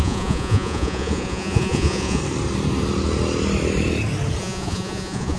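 Street traffic: motor vehicle engines running past, with one engine note swelling and fading about halfway through.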